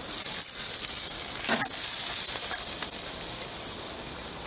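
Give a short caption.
T-bone steaks sizzling on a hot grill grate.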